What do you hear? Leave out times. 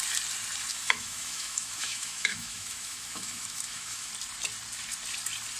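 Finely chopped onion frying in olive oil, a steady sizzle as it is stirred with a wooden spoon.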